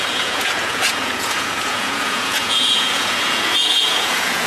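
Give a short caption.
Steady din of busy street traffic.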